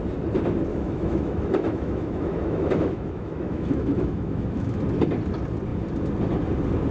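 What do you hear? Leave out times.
Running noise of a JR West 221 series electric train: a continuous rumble of steel wheels on rail, broken by repeated short knocks. The car has a flat spot on a wheel, which gives a thudding flat-wheel knock.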